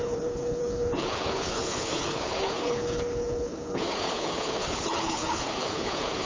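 Portable table saw running loudly and ripping a pine board. Twice the harsh cutting noise drops away, leaving the motor and blade's steady whine while the blade spins free.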